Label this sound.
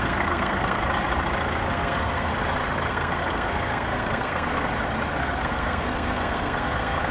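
truck engine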